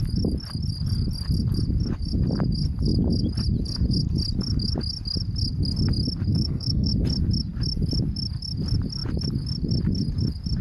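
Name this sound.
cricket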